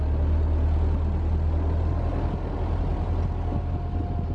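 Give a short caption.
1930 Ford Model AA truck's four-cylinder flathead engine running as the truck is driven slowly, a steady low rumble.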